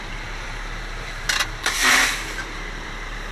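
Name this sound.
truck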